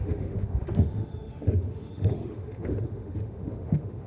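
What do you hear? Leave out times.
Wind rumbling on the microphone over irregular knocks and creaks of a floating plastic pontoon pier moving on the waves.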